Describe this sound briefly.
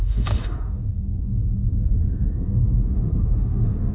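Road and tyre rumble inside the cabin of a Ford Mustang Mach-E GT Performance electric car travelling at about 70 mph.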